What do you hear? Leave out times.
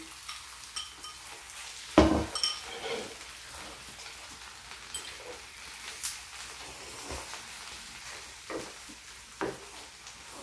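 Ramen noodles and pajeon sizzling on an electric griddle while they are stirred with wooden chopsticks: a steady frying hiss with scattered clicks and scrapes of utensils on the pan.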